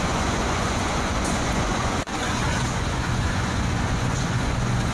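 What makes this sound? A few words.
rain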